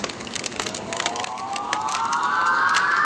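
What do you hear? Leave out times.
Fire crackling, a steady hiss with many sharp crackles.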